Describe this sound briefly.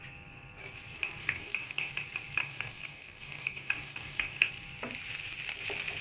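Chopped garlic hitting hot cooking oil in a nonstick frying pan.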